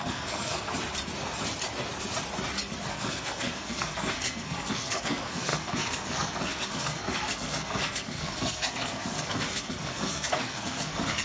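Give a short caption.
Automatic corn-kernel weighing and packing machine running: a dense, continuous clatter of many small clicks and knocks as the multihead weigher's hoppers cycle and kernels pour through, over a steady low machine hum.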